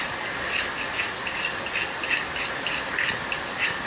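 Utility-knife blade scraping the graphite lead of a soft pencil to a point, in light, quick strokes of about three a second.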